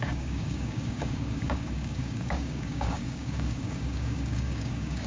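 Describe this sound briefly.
A spicy gopchang and sundae stir-fry sizzling in a frying pan as a wooden spatula stirs it. Scattered clicks and scrapes of the spatula against the pan sound over a steady low rumble.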